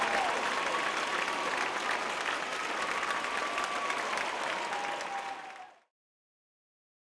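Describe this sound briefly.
Audience applauding, with cheering whoops rising and falling over the clapping.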